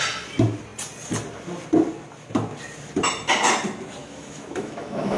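Scattered light knocks and clicks, a few each second, from the phone being handled and moved about in a small room.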